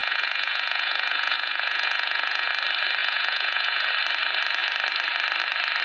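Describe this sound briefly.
Transceiver receiving on upper sideband in the 11-metre band, giving a steady hiss of band noise.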